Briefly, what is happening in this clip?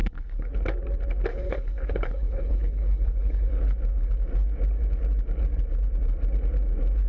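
Steady wind rushing over a bike-mounted camera's microphone while cycling along a road, with road noise and scattered light clicks and rattles.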